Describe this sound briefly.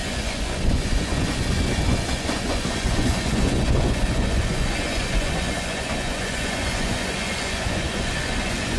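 Passenger train coaches running past at speed, a steady rush of rolling noise with the wheels clattering over rail joints.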